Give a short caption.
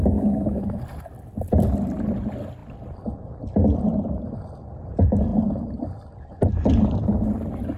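Canoe being paddled.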